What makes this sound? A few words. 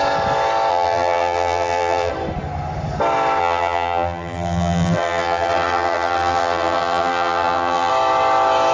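train horn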